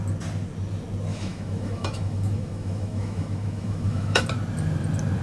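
Metal spoon clinking and scraping against a steel mixing bowl while batter is spooned over a skewer of pasta: a few separate clinks, the sharpest about four seconds in, over a steady low hum.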